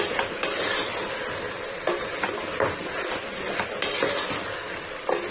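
Wooden spatula stirring button mushrooms through a masala in an aluminium pressure cooker: scattered knocks and scrapes against the pot, about one every second, over a faint sizzle.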